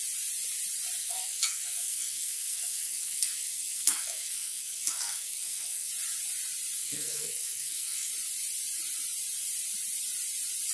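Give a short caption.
Besan boondi (gram-flour batter drops) deep-frying in hot oil in a kadhai: a steady high sizzle.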